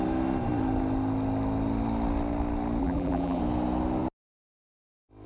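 Supermoto motorcycle engine running steadily at cruising speed under a rush of wind noise, its note dipping slightly about half a second in. Near the end the sound cuts out to dead silence for about a second, then fades back in.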